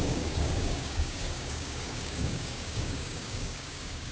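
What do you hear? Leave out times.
Thunderstorm: steady rain with rumbles of thunder rolling in again and again.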